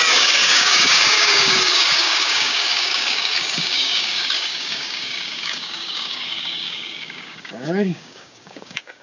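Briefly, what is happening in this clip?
Electric angle grinder with a 40-grit flap disc grinding down a cut metal wheel hub.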